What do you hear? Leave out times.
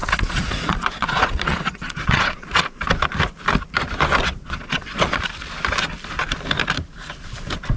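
Plastic baby walker frame being assembled by hand: irregular clicks, taps and scrapes of hard plastic and small metal bolts and wing nuts being fitted and tightened.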